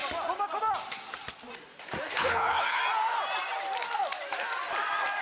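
Several people shouting and shrieking excitedly, with a few sharp thuds among the voices.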